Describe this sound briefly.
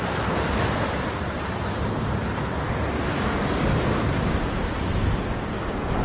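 Small Lake Michigan waves washing onto a sandy beach, a steady rush that swells and eases, with wind buffeting the microphone.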